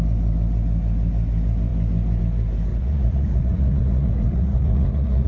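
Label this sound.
car engine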